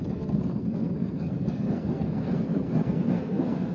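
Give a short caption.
Steady rumble of a luge cart's wheels rolling down the track.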